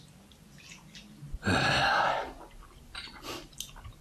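A single loud, breathy burst from the man at the table, starting about one and a half seconds in and lasting under a second. After it come a few faint short clicks and mouth sounds, the kind made while chewing.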